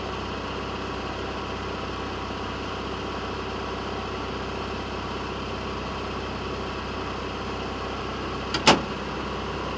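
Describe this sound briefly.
Small engine of a railroad motorcar (speeder) running steadily as it travels along the track.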